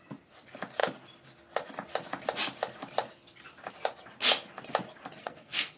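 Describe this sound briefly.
Plastic hand-pump pressure sprayer being pumped to build pressure: an irregular run of clicks and knocks from the handle and plunger, with a few short hissing strokes.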